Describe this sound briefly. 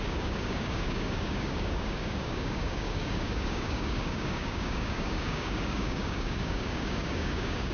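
Fast water rushing over the stepped concrete weirs of a channelled mountain river, a steady roar.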